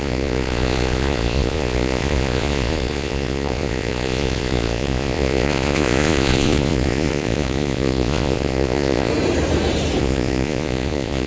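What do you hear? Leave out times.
Freight train of autorack cars rolling past close by: a steady rumble of steel wheels on rail, with clicks as the wheels cross rail joints.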